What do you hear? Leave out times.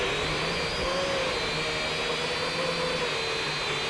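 M:TECH Sky Drone Plus quadcopter's small electric motors and propellers whining loudly and steadily, the pitch dipping and rising again and again as the throttle changes in flight.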